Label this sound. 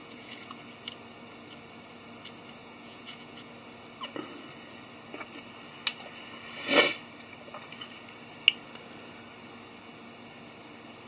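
tool handling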